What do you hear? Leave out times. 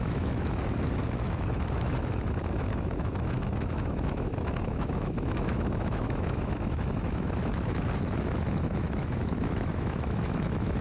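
Heavy wind noise buffeting the microphone at road speed on a Kawasaki Versys 650 motorcycle, with the parallel-twin engine's steady drone underneath.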